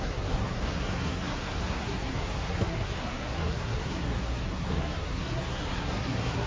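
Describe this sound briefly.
Waterfall plunging into a plunge pool close by: a loud, steady rush of falling water.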